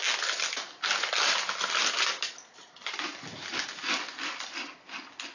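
A foil-lined potato chip bag being pulled open and crinkled, in loud irregular crackles, followed by softer crunching as the chips are chewed.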